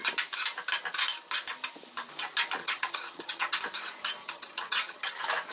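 Slotted metal spatula scraping and tapping against a metal karahi as chicken and vegetables are stir-fried, several irregular clicks and scrapes a second, over a faint sizzle.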